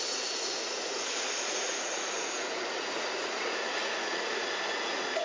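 Interior of a New York City Subway R68 car under way: a steady, loud rumble and roar of wheels on the rails. A brief steady tone sounds near the end.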